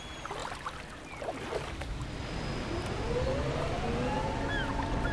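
Small waves lapping on a sandy shore, a steady wash of water, with a few short bird chirps. From about halfway a low tone rises and then holds steady.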